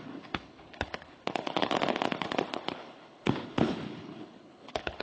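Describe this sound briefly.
Aerial firework shells bursting overhead.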